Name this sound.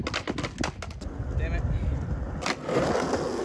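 skateboard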